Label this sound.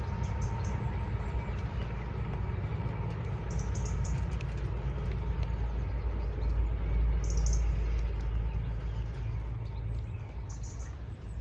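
bird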